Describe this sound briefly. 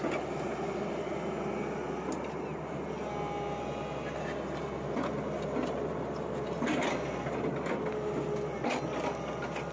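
Tata Hitachi EX200LC hydraulic excavator running steadily while digging loose soil with its bucket, the diesel engine and hydraulics under load.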